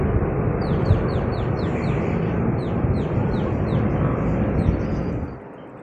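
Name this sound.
bird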